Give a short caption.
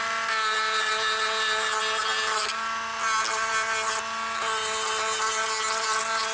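Dremel rotary tool running with a small wire-brush wheel against a rusty steel hinge, scrubbing off rust: a steady motor whine with the rasp of the bristles on metal.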